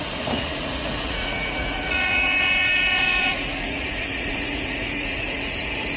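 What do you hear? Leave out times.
Passenger coaches rolling slowly through an automatic coach washing plant: a steady hiss of water spray and rotating brushes over a steady machine hum, with a few faint knocks.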